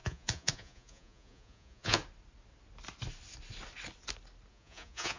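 Trading cards and foil pack wrappers being handled by hand: a few sharp clicks and taps about half a second in, a louder tap near the middle, then soft rustling and crinkling.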